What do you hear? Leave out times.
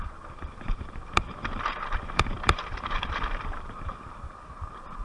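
Rad Rover fat-tyre e-bike under way on a dirt trail, its 750-watt hub motor giving a steady whine over the rumble of the tyres.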